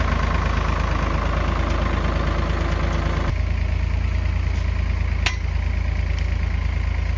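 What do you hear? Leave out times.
Farm tractor engine running as it drives.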